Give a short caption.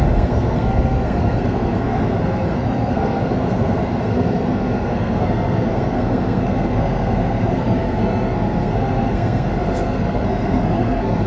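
Steady low rumble inside a car's cabin: the engine and tyre and road noise of a car creeping through city traffic.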